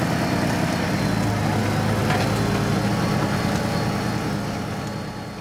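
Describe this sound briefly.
Valtra T162e tractor engine running steadily under ploughing load, heard inside the cab, its note shifting a little as the load changes.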